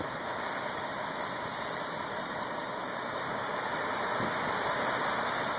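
Concrete mixer truck's diesel engine running steadily at idle.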